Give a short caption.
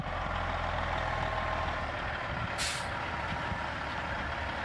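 Kenworth W900 dump truck's Caterpillar 3406E inline-six diesel running as the truck drives up, growing louder as it nears, its note dropping and climbing again several times.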